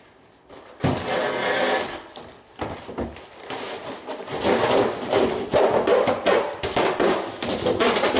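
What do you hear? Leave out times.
A plastic-wrapped roll of mineral-wool loft insulation being handled and measured: scattered clicks and knocks.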